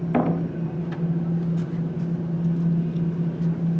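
Steady low electrical hum of a small room's sound system, with a few faint clicks of a plastic water bottle being picked up and opened.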